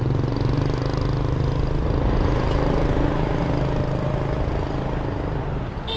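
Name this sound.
vehicle engine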